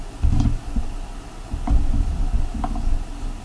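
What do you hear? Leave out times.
White Munchkin cat chattering in short, irregular bursts.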